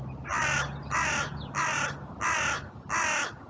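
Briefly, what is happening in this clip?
Carrion crow cawing in two quick runs of harsh, evenly spaced caws.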